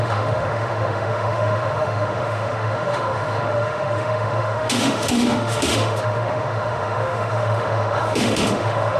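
Wire mesh strainer knocking against stainless steel as scoops of cooked chicken drumsticks are tipped into a perforated steel pan: three sharp knocks a little past halfway and two more near the end, over a steady machine hum with a few fixed tones.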